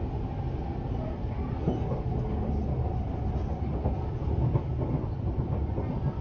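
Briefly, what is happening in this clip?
Inside a Singapore MRT train on an elevated track: the steady rumble of wheels on rail with the whine of the electric motors.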